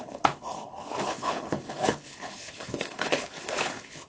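Cardboard box being handled and opened: flaps and an inner cardboard tray scraping and rubbing against each other, with several sharp taps and clicks.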